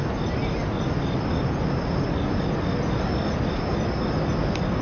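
Outdoor night ambience on a city waterfront: a steady low rumble of distant city and wind noise, with an insect chirping faintly in an even rhythm of about two to three chirps a second. A single sharp click sounds near the end.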